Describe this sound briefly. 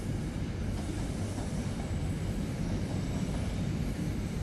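Container freight train's wagons rolling past with a steady, loud rumble of wheels on rail, broken now and then by short high-pitched squeals.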